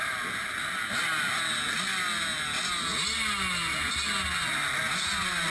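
Several dirt bike engines idling and revving in short throttle blips, their pitches rising and falling and overlapping one another.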